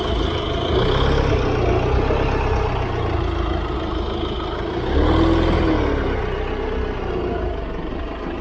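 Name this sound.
van engine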